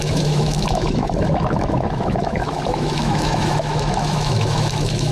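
Underwater bubbling and gurgling from a scuba diver's exhaled air, with a steady low hum underneath.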